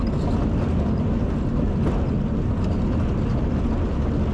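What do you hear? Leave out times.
Light aircraft's engine and propeller running steadily, heard inside the cockpit during landing.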